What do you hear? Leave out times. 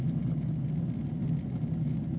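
Cabin noise of a Boeing 777-300ER in flight: a steady low drone of its GE90 turbofan engines and the airflow over the fuselage, heard from a window seat.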